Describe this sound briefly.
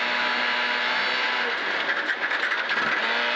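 Rally car engine heard from inside the cabin, held at a steady high note in fifth gear over gravel and tyre noise.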